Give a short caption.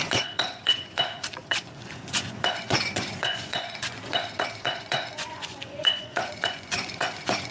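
Granite pestle pounding shallots, garlic and spices in a granite mortar.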